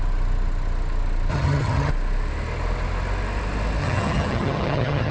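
Car driving on a highway: a steady low rumble of engine and tyres on the road.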